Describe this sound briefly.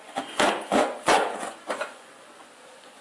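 Knife blade slitting packing tape on a cardboard box while the box is turned in the hands.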